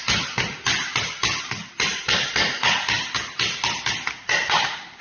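Cocked, unloaded Glock 17 pistol knocked repeatedly against a hard surface, about four sharp knocks a second, stopping shortly before the end. The pistol does not fire: a test of the Glock's safeties against going off when struck.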